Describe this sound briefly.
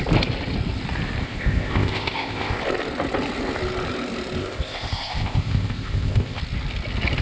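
Mountain bike riding down a rough gravel and rock trail: tyres crunching over loose stones, with constant rattling of the chain and frame over the bumps and a low rumble throughout.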